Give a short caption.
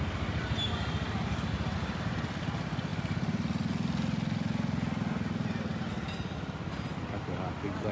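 City street ambience: a steady rumble of motorbike and car traffic with people's voices chattering.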